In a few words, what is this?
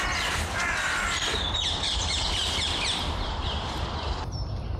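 crow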